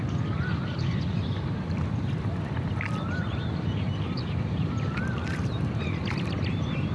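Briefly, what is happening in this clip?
Birds calling in short chirps over a steady low rumble.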